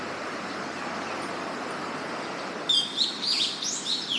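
A bird calling a quick run of short, high, downward-sweeping chirps, starting about three seconds in, over a steady background noise.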